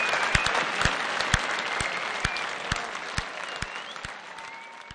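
Large outdoor crowd applauding, dense clapping with a few high whistles, fading out over the last two seconds.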